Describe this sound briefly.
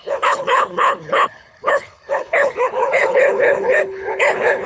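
Dog barking repeatedly in quick runs of sharp barks.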